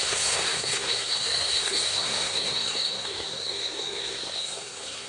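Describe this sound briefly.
Rainforest ambience in the rain.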